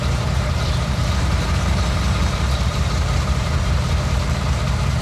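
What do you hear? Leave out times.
Car engine idling with a steady, low, even sound.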